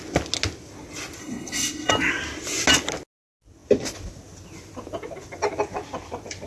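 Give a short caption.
Chickens clucking with short repeated calls, mixed with scattered clicks and knocks.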